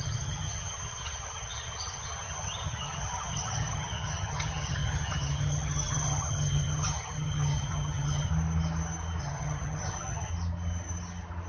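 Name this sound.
insects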